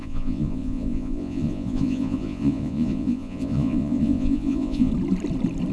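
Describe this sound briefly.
Muffled water noise heard through an underwater camera: a steady low churning rush with a few faint clicks.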